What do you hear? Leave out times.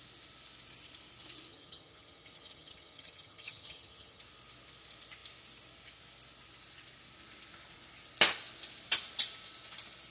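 Shredded hash browns and bacon frying in pans on a gas stove.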